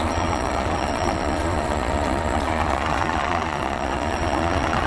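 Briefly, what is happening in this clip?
Class 37 diesel locomotive with coaches running into the platform.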